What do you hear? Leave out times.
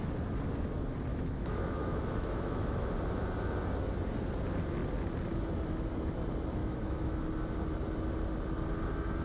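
Yamaha R15 V3's single-cylinder engine running at highway speed, heard from the rider's seat under heavy wind rumble on the microphone.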